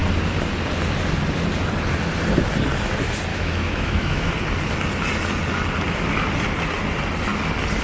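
Heavy rain falling on an umbrella and splashing on wet pavement: a steady hiss with a low rumble underneath, growing a little louder near the end.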